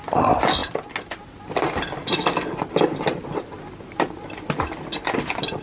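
Hands pushing open a cardboard advent-calendar door and pulling out a small cardboard box, with irregular taps, clicks and rustling of card.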